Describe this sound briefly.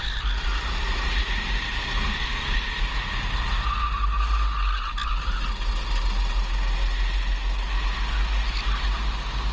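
Racing kart engine running hard at racing speed, heard onboard, its note rising and falling a few times through the corners.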